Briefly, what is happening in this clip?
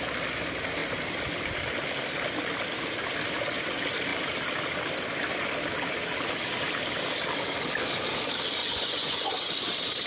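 Shallow stream water gushing and splashing through a gap between rocks, a steady rushing noise.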